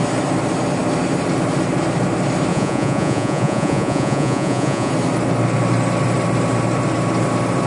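Steady drone inside a truck cab while cruising: diesel engine hum under a constant hiss of tyres on wet asphalt.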